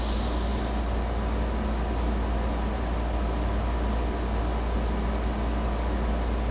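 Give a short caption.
A steady low rumbling noise with a faint hum.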